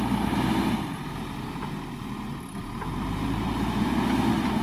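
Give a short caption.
JCB 3DX Super backhoe loader's diesel engine working as the front bucket pushes and levels soil, its note swelling and easing with the load.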